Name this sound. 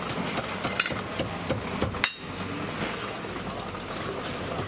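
cleaver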